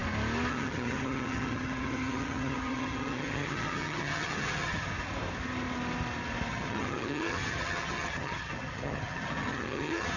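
Yamaha Mountain Max 700 snowmobile's three-cylinder two-stroke engine running under way, its pitch climbing three times as the throttle is opened.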